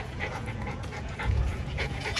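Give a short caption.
Miniature Schnauzers panting, with many small clicks and scuffs.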